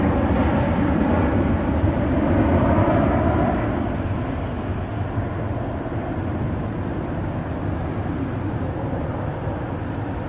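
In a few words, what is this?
aircraft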